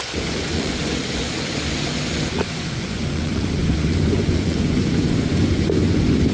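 Muffled, low rushing of stream water heard by a submerged camera, steady throughout, with a couple of faint knocks.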